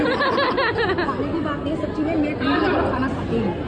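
Speech only: women's voices chatting, with background crowd chatter.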